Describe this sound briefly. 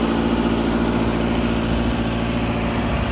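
Volvo EC150 excavator's diesel engine running steadily at a constant speed, heard close over the engine deck and engine compartment.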